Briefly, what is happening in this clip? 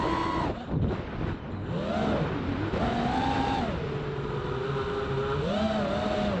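FPV quadcopter's motors and propellers whining, the pitch sliding up and down again and again with the throttle.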